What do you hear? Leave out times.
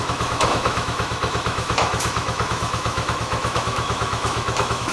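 Honda three-wheeler's single-cylinder engine idling steadily.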